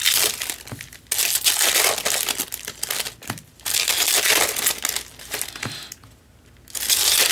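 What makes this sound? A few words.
card wrapper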